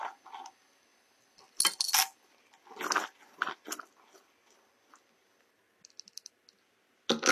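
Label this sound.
kitchen bowls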